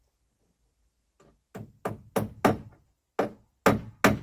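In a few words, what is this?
hammer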